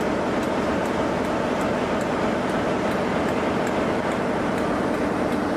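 Class 47 diesel locomotive with its Sulzer twelve-cylinder engine running steadily as it rolls slowly by at close range, with light, regular ticking from the running gear.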